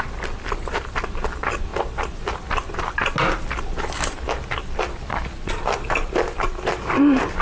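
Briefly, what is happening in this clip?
Close-miked eating of kimchi fried rice and kimchi: a steady run of quick wet chewing clicks and crunches.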